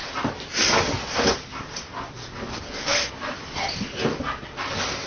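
English Bull Terrier making a string of short, irregular breathy noises as it noses around among hanging coats and shoes.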